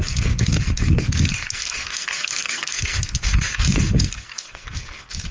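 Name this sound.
spray can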